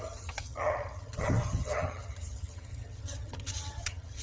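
A dog barking a few short times in the background, with a heavy low thump about one and a half seconds in. Paper crackles and clicks as a sheet is folded and creased by hand.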